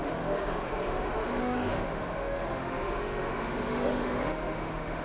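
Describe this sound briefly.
Jeep Grand Cherokee Trackhawk's supercharged 6.2-litre V8 at full throttle on a drag-strip pass, heard from inside the cabin. The pitch climbs through each gear.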